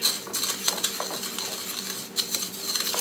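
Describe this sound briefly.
Wooden spoon stirring dry panko breadcrumbs and ranch seasoning in a glass bowl: soft, irregular scraping with light taps of the spoon against the glass.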